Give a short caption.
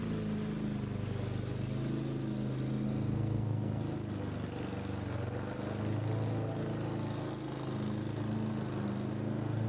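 Dixie Chopper Zee 2 zero-turn riding mower running steadily under load as it cuts tall, overgrown grass.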